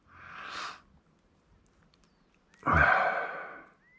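A man's breathing: a short breath drawn in, then a longer, louder sigh out about three seconds in.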